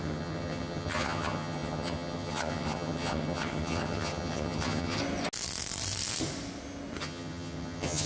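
Workshop machinery running with a steady hum and scattered light clicks, broken twice by a loud hiss about a second long, once past halfway and again near the end.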